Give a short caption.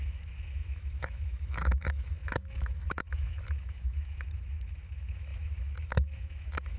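Windsurf board planing fast over choppy water with its sail rig: a steady low rumble of wind buffeting the microphone, with frequent irregular slaps and splashes of water and spray against the board and rig.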